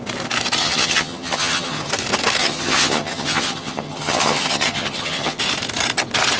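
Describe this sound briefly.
Scissors cutting through a large sheet of paper in repeated irregular snips, with the paper rustling as it is held and pulled apart.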